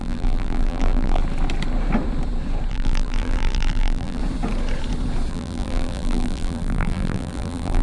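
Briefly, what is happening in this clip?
Specialized Stumpjumper Evo mountain bike riding over a dirt trail, heard from a camera clamped to its handlebar: a steady rumble of tyres and wind on the microphone, with frequent small clicks and rattles as the bike goes over rough ground.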